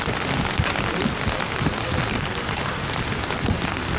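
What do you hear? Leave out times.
Steady rain falling outdoors, an even hiss broken by many scattered sharp ticks of drops striking nearby surfaces.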